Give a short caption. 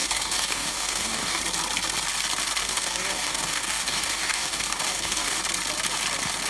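Steady hiss of a thin jet of water spraying from a hose, with faint voices in the background.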